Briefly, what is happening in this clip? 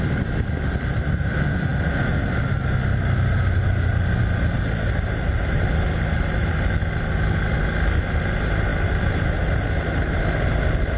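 BMW R1200R LC's liquid-cooled boxer twin running at road speed under heavy wind noise.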